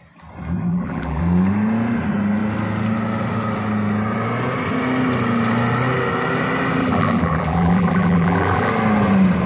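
Off-road 4x4's engine running hard under load as the vehicle climbs through thick undergrowth, starting about half a second in, its pitch rising and falling with the throttle.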